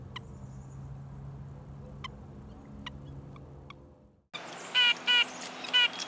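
Red-breasted nuthatch giving its nasal calls, three short loud ones in quick succession starting about four and a half seconds in, followed by a thin steady high note. Before them there is only a faint low hum with a few faint high ticks.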